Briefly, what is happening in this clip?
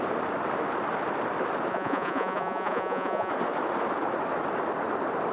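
Havasu Creek rushing over rocks and small rapids close by, a steady, even rush of water.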